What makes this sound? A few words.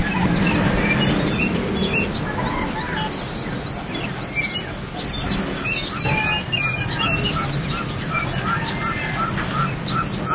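photocards, birds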